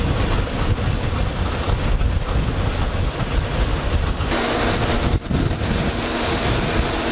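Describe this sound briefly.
1977 Gleaner M2 combine running, with strong wind rumbling on the microphone.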